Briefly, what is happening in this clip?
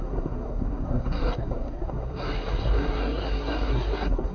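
Low, steady rumble of a car's engine and tyres heard from inside the cabin while driving slowly in traffic. A few brief, brighter sounds cut in over it.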